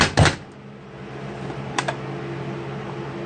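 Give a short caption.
Plunger-style hand food chopper mincing garlic.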